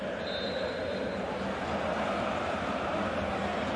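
Steady din of a football stadium crowd, growing a little louder as a penalty kick is about to be taken. A faint high whistle sounds for about a second near the start, likely the referee's signal for the kick.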